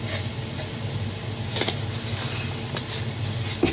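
Light rustles and taps of supplies being handled on a work table, with one sharp click near the end, over a steady low hum.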